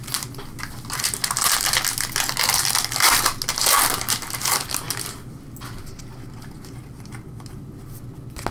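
Foil wrapper of a trading card pack being torn open and crinkled. The crackling starts about a second in and lasts about four seconds, loudest near the end. A few sharp ticks of cards being handled come at the start and near the end.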